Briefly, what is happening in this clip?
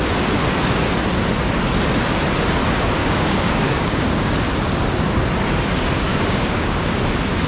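Whitewater rapid rushing over rocks and a pour-over, a loud, steady, unbroken roar of water.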